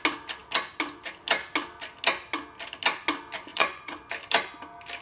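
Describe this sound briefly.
Hydraulic shop press pressing fifth gear onto a T5 five-speed transmission's mainshaft.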